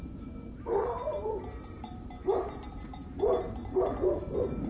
Istanbul ambience princes island
Record ambience at the mountain on Princess Island, Istanbul.
nature, field-recording, ambience, birds, istanbul